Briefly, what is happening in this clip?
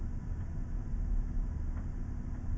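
A 43-foot tag-axle motorhome rolling slowly, its engine and road noise making a steady low rumble, with a faint steady hum through most of it.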